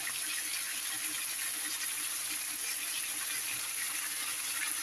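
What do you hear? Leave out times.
Halved cherry tomatoes and chili frying in hot oil in an open pan: a steady sizzle with constant fine crackling and spitting.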